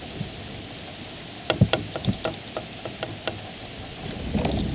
Maribor, Slovenia - one square meter: reed and cable
a dead reed and a heavy, rusted iron cable, both originating on the shore but with ends below the surface of the water. the reed vibrates in the wind like an aeolian harp. recorded with contact microphones. all recordings on this spot were made within a few square meters' radius.